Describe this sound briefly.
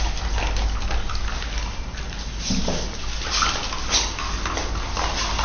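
Several dogs eating from metal feeding bowls on a tiled floor, with sharp clinks of the bowls.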